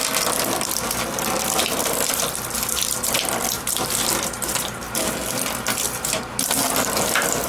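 Bathtub faucet running in a steady stream, with water splashing irregularly as a cat plays under the flow.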